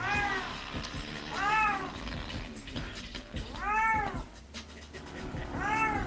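A cat meowing four times, each a short call that rises and falls in pitch, roughly two seconds apart.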